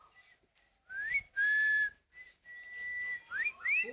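Whistling: a run of whistled notes starting about half a second in, with a rising note, a held note and a steady tone, then quick upward swoops and a high held note near the end.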